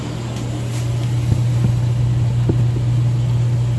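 A steady low hum runs throughout, with a couple of faint light taps as a cut metal strap is handled on a plastic cutting board.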